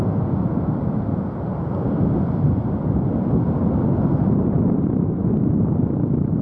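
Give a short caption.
Jet engines of an Airbus A330-300 roaring as it climbs out after takeoff.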